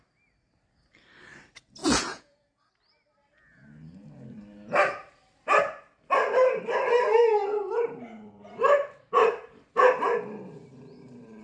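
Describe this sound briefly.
Chippiparai dog barking repeatedly, about ten barks.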